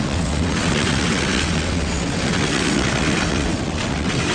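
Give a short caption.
Autorack freight cars rolling past at speed.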